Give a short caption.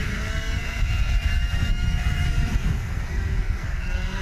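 IAME two-stroke kart engine heard onboard at racing speed, its pitch climbing and falling again and again as the throttle opens and closes, over a heavy rush of wind on the microphone.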